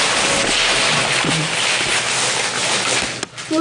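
Rustling handling noise with scattered small clicks as a hand-held camera is moved. It cuts off abruptly about three and a half seconds in, and a voice starts just after.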